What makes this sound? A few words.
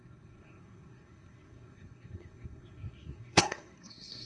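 air rifle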